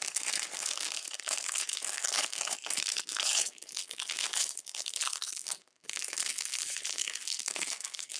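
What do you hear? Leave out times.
Foil wrapper of a hockey card pack being peeled off and crumpled by hand.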